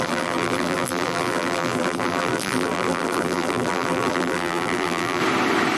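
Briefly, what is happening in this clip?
An engine running steadily, a dense drone with constant humming tones.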